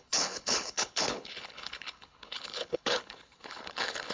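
A sheet of paper rustling and crinkling in a run of short, sharp crackles as it is taken out of a bowler hat and unfolded.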